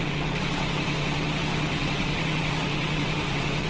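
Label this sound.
tractor engine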